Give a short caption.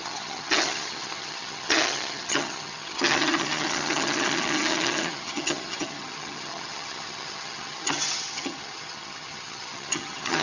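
Industrial big-bag overlock sewing machine stitching heavy woven bag fabric.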